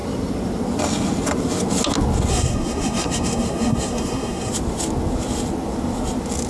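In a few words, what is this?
foam swab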